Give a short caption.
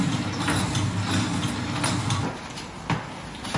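Gloved hands working a mass of hot salt-lemon hard candy on the worktables: scattered sharp knocks and taps as the mass is pressed and turned.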